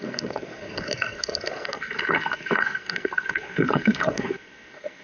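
Water gurgling and splashing around a swimming spearfisher, mixed with many sharp knocks. It stops abruptly about four and a half seconds in, and one short click follows near the end.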